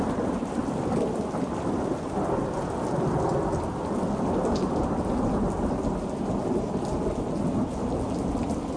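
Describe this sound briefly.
Thunderstorm: rain falling steadily throughout, with fine close drop ticks, under rolling thunder.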